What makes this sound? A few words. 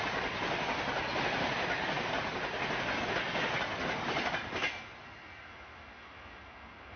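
train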